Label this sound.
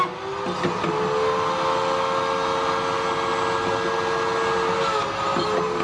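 pocket hole machine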